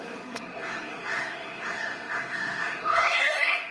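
A bird calling loudly in a quick series of repeated, arching calls that begin about three seconds in.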